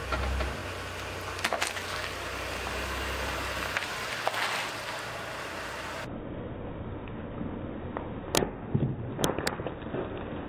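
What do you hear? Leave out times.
A car tyre rolling slowly over soft objects such as bananas on brick paving, squashing them.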